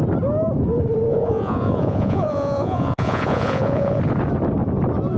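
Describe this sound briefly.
Roller coaster ride: strong wind rushing over the microphone.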